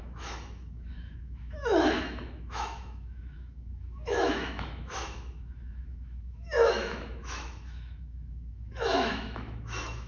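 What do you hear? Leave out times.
A woman breathing out hard with each rep of a dumbbell swing through the legs and overhead.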